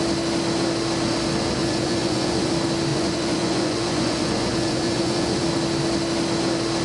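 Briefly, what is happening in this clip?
CNC machining of a grey cast iron (GG25) engine block: a steady spindle hum over a continuous cutting hiss.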